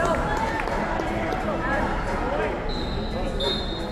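Busy wrestling-hall din: overlapping shouts from coaches and spectators, with scattered thuds and squeaks of shoes on the mats. A thin, high, steady whistle tone sounds near the end, like a referee's whistle.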